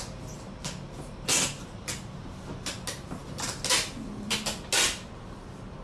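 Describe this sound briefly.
Packing tape being pulled and pressed onto a cardboard box: an irregular run of clicks, taps and short crackles, with a few louder crackles among them.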